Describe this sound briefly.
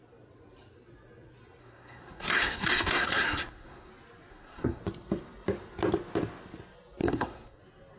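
Kitchen knife cutting a crisp apple on a wooden cutting board: sharp cuts and knocks of the blade on the board, in irregular clusters of quick strokes.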